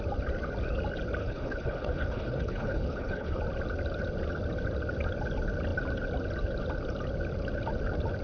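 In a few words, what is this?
water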